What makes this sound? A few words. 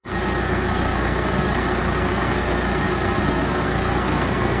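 vehicle engine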